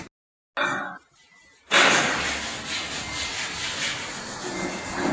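A cloth rag rubbed in repeated strokes over a wooden door panel, working in stain or polish. The sound cuts out near the start and comes back suddenly about one and a half seconds in.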